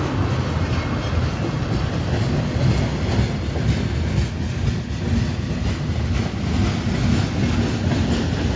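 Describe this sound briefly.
Freight train of covered hopper cars rolling past: a steady rumble of steel wheels on the rails, with the repeated clickety-clack of wheel sets crossing rail joints.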